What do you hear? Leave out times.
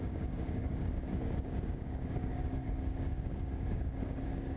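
BMW R1150GS boxer-twin motorcycle riding at road speed, its engine under a heavy rush of wind on the microphone.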